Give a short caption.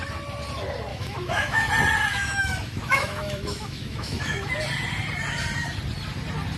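A mixed flock of chickens clucking and calling while feeding, with roosters crowing among them.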